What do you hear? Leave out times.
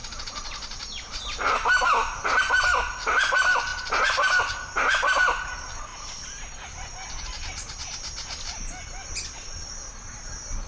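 Birds calling in three spells of rapid repeated calls.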